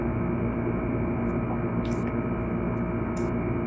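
Steady electrical-sounding hum, with two short, sharp mouth clicks of someone eating by hand, about two seconds and three and a half seconds in.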